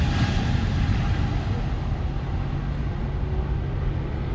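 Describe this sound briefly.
Twin jet engines of an AirAsia Airbus A320-family airliner running as it rolls and turns on the runway: a steady rumble and hiss.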